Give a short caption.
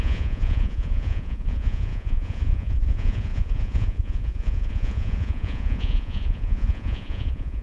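Wind buffeting the microphone of a body-worn camera: a loud, continuous low rumble that swells and eases in gusts, with a thinner hiss above it.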